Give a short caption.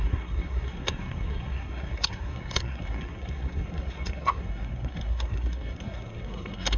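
Wind rumbling on a GoPro microphone during an e-bike ride on a paved path, with a faint steady hum underneath and occasional sharp clicks and rattles from the bike.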